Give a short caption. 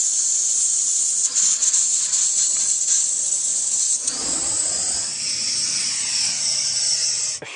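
Handheld propane weed torch burning, its flame giving a loud, steady hiss.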